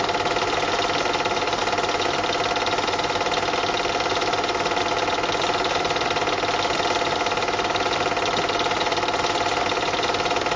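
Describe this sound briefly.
Film projector running.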